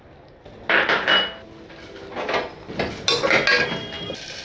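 Steel slotted spoon clattering and scraping against the inside of an aluminium pressure cooker as whole spices and green chillies are stirred in hot ghee, in several sharp bursts. A steady sizzle of the spices frying builds near the end.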